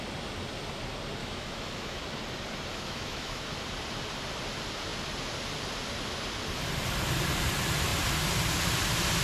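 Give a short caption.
Keila waterfall's water pouring over a rock ledge, a steady rush.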